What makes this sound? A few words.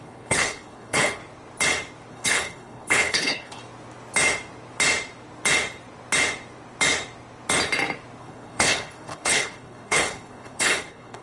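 hammer and anvil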